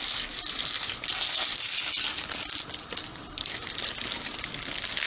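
Plastic Twinkie wrappers crinkling in people's hands, an irregular crackle that comes and goes and is loudest about two seconds in.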